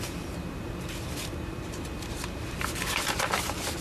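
Sheets of paper, prints coated in dried acrylic paint, rustling as they are shuffled on a stack and one is lifted. The handling is soft at first and turns into a flurry of crisp crackles about three seconds in.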